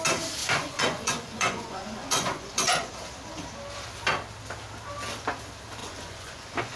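Metal utensil knocking and scraping against a single-handled wok as beef is stir-fried dry. There are about seven quick knocks in the first three seconds, then a few scattered ones.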